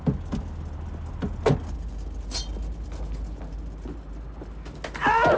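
A few scattered footsteps and knocks on a wooden shop floor over a low steady hum. Near the end a loud scuffle breaks out with yelling.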